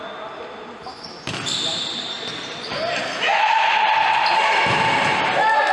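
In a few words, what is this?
whistle, crowd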